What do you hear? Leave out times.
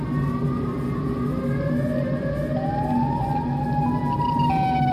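Steady low drone of a car driving on a highway, with a siren-like wailing tone over it. The tone glides slowly upward in pitch.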